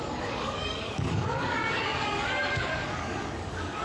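Volleyball being struck during a rally: a sharp slap of hands on the ball a little over a second in, and a lighter hit near three seconds. Young voices call out over it in a large, echoing gym.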